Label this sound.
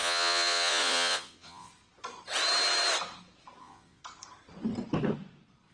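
cordless drill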